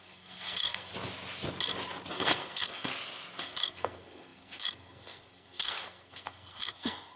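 Steady clock-like ticking, one sharp tick each second, with a couple of softer clicks between the ticks.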